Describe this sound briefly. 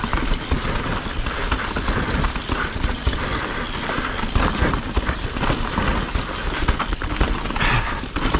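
Mountain bike riding fast down rocky dirt singletrack. The knobby tyres crunch and chatter over rocks and roots, and the bike rattles with a dense stream of small knocks.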